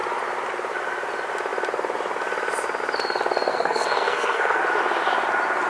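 Airbus A320's twin IAE V2527-A5 jet engines heard from afar on the landing roll just after touchdown: a steady roar with a thin high whine. It grows louder about two and a half seconds in, typical of the engines spooling up for reverse thrust.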